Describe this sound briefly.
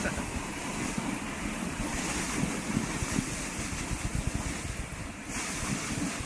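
Steady rushing noise of a dog sled moving over snow: wind buffeting the microphone, mixed with the hiss of the runners sliding on the snow.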